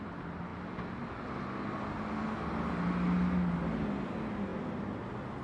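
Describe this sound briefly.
Road traffic on a wide city street: cars and a bus passing, engines and tyres making a steady noise.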